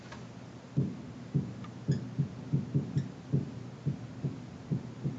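Dry-erase marker writing on a wall-mounted whiteboard: a faint, irregular run of soft low knocks as the marker's strokes tap against the board, about two or three a second from about half a second in, with a few light ticks of the marker tip.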